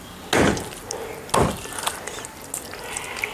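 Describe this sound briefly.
A cleaver chopping raw chicken into pieces on a wooden block.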